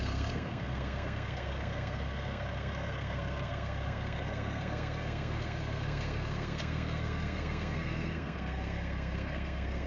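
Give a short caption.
Cummins 10-litre inline-six turbo diesel in a 1994 Ford LN9000 dump truck, running at a steady idle.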